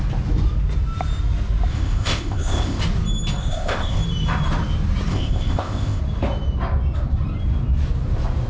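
City street ambience: a steady low traffic rumble with many scattered clicks and knocks and a few faint high squeals.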